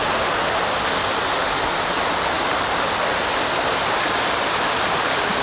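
Steady rushing of flowing water: an even, unbroken hiss with no distinct splashes.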